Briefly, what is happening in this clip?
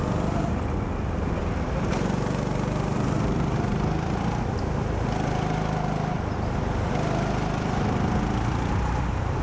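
Go-kart engine running under load, heard from the driver's seat over a steady low rumble. Its pitch rises and falls over and over as the throttle opens and closes through the corners.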